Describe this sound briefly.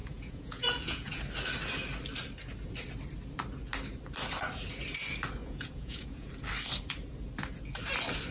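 A capuchin monkey scribbling with a pen on sheets of paper: faint, irregular scratching and paper rustling, with light taps of the pen.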